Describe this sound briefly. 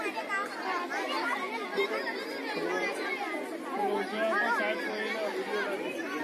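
Many children's voices chattering at once, overlapping into a steady, continuous babble with no single voice standing out.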